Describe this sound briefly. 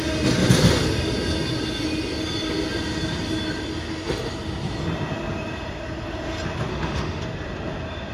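CSX freight train rolling past.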